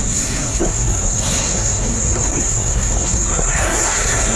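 Insects trilling steadily outdoors, a continuous high-pitched drone of the cricket kind. About three and a half seconds in, a short call falls quickly in pitch over it, with a few faint clicks scattered through.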